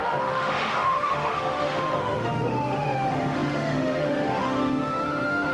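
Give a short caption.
Police car siren wailing, its pitch sliding slowly up and down.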